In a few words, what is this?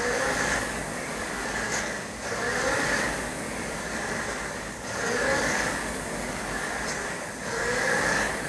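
rowing machine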